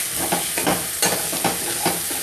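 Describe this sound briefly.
Sliced carrots with onion and garlic sizzling steadily as they sauté in a stainless steel saucepan.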